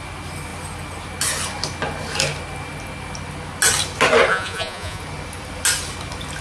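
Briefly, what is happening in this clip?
A metal utensil clinking and knocking against a pressure cooker pot holding rice and water.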